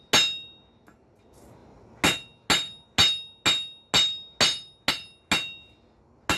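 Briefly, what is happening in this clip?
Blacksmith's hand hammer striking a hot steel bar on an anvil, working it over the anvil's corner to isolate material.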